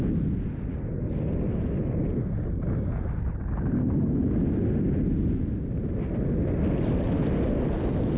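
Loud wind buffeting the camera microphone as a paraglider glides in to land, a deep rushing that swells and eases a few times.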